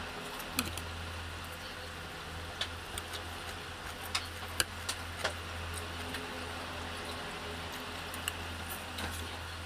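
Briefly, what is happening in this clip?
Eating sounds: a fork and spoon tapping and scraping on a plate in scattered short clicks, with chewing, over a steady low hum.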